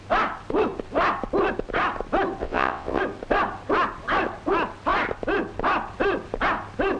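A group of karate trainees shouting short rhythmic cries in unison as they drill, about two or three shouts a second, each falling in pitch.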